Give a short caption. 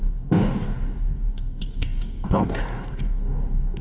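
Metal headlight bracket and projector being handled: light clicks and scrapes.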